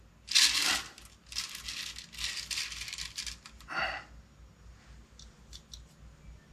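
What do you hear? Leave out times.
Bursts of scraping and rustling from hands working and adjusting an oil-based clay (Plasticine) sculpture.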